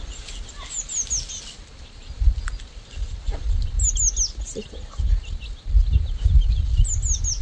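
A small bird singing: a quick phrase of three or four high, falling notes, repeated about every three seconds, over a low rumbling noise that grows louder in the second half.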